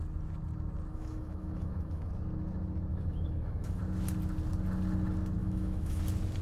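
A low, steady droning hum made of several held tones, growing slightly louder. From about three and a half seconds in, branches and leaves rustle and twigs crack as someone pushes through dense undergrowth.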